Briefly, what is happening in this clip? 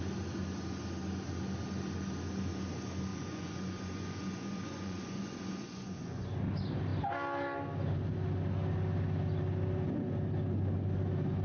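V/Line A class diesel-electric locomotive running under load with a passenger train, a steady low engine drone.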